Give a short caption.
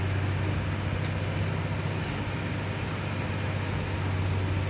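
Floodwater rushing through a flooded street.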